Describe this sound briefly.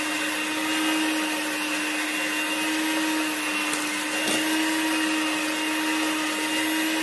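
Electric hand mixer running on low speed, its beaters turning through cake batter in a stainless steel bowl, with a steady motor hum that holds one pitch throughout.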